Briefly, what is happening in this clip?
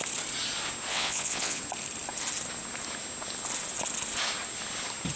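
Soft rustling and light pattering with scattered faint taps and clicks, from a kitten moving about on a rug, over a faint steady high whine.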